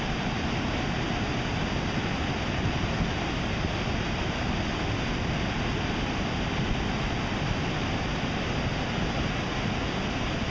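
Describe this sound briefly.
Waterfall in high, muddy flow: Wai'ale Falls on the Wailuku River, a steady, unbroken rush of water pouring over a lava ledge.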